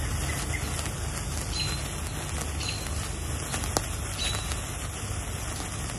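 Sunwing Happy Hour sparkler burning with a faint fizz and crackle, a few soft ticks and one sharp click about three and a half seconds in.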